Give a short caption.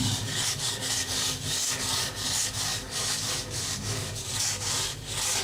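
Small foam paint roller rolled back and forth over a rough plastered wall, spreading wet resin.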